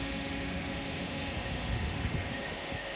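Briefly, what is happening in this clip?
Ford F-550 service truck's engine and hydraulic system running as the outrigger stabilizer leg and service crane are worked, a steady mechanical hum with a whine.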